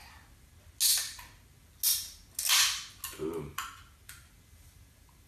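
A carbonated aluminium energy-drink can (Bang Miami Cola) being cracked open: sharp cracks about a second apart, each trailing off briefly, the loudest about two and a half seconds in as the tab pops. A few smaller clicks follow.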